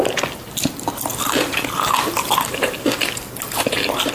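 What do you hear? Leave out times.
Close-miked chewing, soft and wet.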